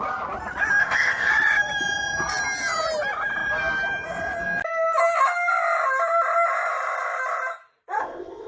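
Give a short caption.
Hens clucking and roosters crowing in a busy flock.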